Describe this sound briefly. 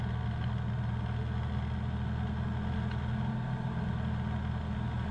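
Comco Ikarus C42B ultralight's engine and propeller running steadily in flight, heard from inside the cockpit.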